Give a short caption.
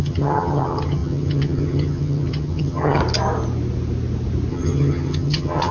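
Steady low hum with faint, scattered handling noises: soft clicks and brief rubs of a small edge-paint roller applicator working along the raw edge of a vinyl bag tab held in the fingers.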